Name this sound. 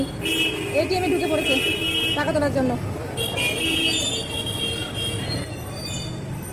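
car horn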